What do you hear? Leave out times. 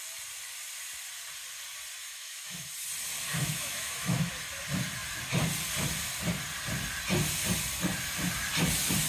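0-8-0T steam tank locomotive No. Tkp-5485 standing with a steady steam hiss.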